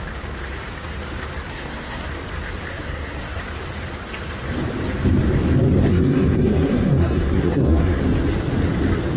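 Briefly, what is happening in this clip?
Steady rain falling through a thunderstorm.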